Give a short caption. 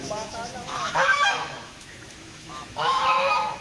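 Domestic geese honking.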